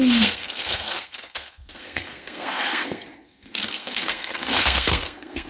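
Packaging being handled: crinkling and rustling in irregular bursts, with a few sharp clicks and short pauses between.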